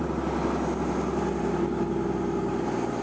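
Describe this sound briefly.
Scammell Explorer recovery truck's engine running under load as it pulls a loaded low-loader trailer, heard from on board.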